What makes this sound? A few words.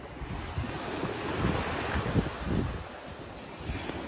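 ocean waves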